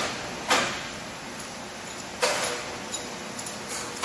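Four sharp clanks and knocks, irregularly spaced, from a large machined steel ring on a crane lifting clamp being tipped and set down onto wooden blocks; the third leaves a short metallic ring. A steady shop noise runs underneath.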